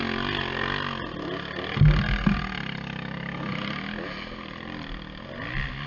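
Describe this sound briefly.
Enduro dirt bike engine revving up and down as the bike is ridden over rocky ground.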